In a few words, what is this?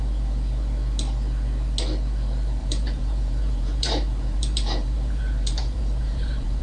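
computer keyboard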